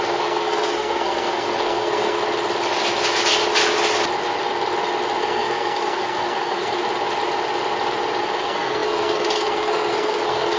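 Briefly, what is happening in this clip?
Small-gauge home-movie film projector running: the steady whir and clatter of its motor and film transport.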